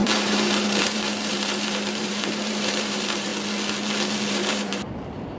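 Gasless flux-core arc welder crackling and sizzling steadily while a steel engine mount plate is welded, over a steady low hum. It runs for about five seconds and cuts off suddenly near the end.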